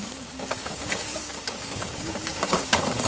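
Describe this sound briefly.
Wooden bullock cart rolling along a rough dirt farm track: irregular knocks, creaks and rattles.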